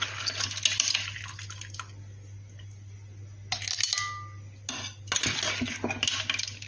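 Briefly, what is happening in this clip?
Shellfish in sauce (clams, mussels, squid and shrimp) being served into a white ceramic bowl: shells clattering and clinking against the china in repeated bursts, with a steady low hum underneath.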